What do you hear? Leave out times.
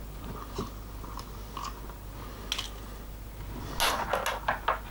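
Small sharp clicks and taps of a hex driver and small metal parts on an RC car chassis as screws are worked and the upper suspension arm is moved aside.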